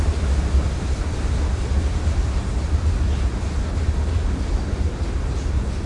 northville, mi, waterwheel
northville, michigan waterwheel at historic ford valve plant